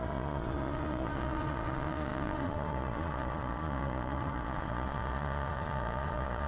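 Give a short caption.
Formula 1000 single-seater's motorcycle-derived engine running at a steady part-throttle cruise, heard from on board with wind and road rush.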